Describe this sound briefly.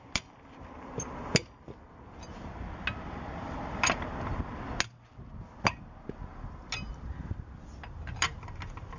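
A hammer striking a lug wrench fitted on a wheel bolt, giving a string of irregular sharp metallic knocks and clinks, to break the wheel bolts loose. Between strikes the wrench clinks and rattles in the bolt as it is turned.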